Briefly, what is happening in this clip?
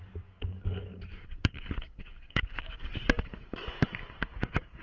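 Paintball markers firing.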